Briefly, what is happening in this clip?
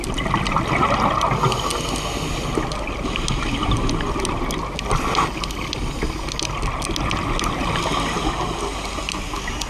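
Underwater bubbling and gurgling of a scuba diver's exhaled air from the regulator, heard through an underwater camera housing.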